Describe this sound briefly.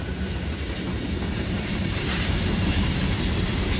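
Freight train of covered hoppers and tank cars rolling past on a curve: a steady rumble of steel wheels on the rails, with wheel squeal from the curve coming and going.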